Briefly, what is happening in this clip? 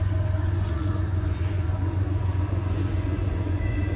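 CSX freight train passing close by.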